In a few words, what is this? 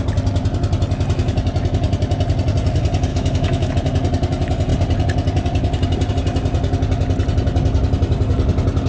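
boat engine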